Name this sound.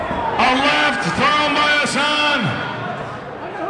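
man's voice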